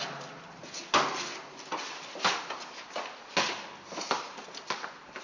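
A leather football being kicked and headed repeatedly: a string of sharp thumps roughly once a second, each echoing off the walls of a concrete underpass.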